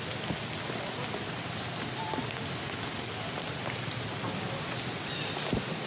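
Steady patter of rain falling on forest leaves, dotted with small drip clicks and a few faint short chirps, with a single low thump about five and a half seconds in.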